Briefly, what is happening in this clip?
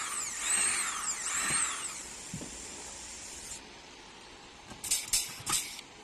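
Power drill running.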